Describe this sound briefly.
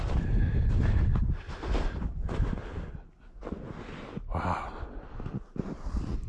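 Footsteps crunching in snow.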